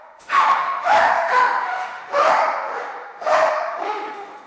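Large dog barking at a decoy in a bite suit during protection training, the bark-and-hold of a guarding dog. About five loud barks, each echoing and fading in a big hard-walled hall.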